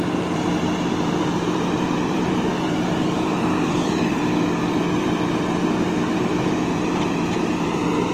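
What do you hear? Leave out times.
JCB 3DX backhoe loader's diesel engine running steadily as the backhoe arm works.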